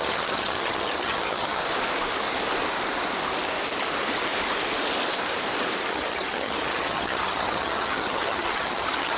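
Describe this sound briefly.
Shallow river water running over stones and small rapids, a steady hiss.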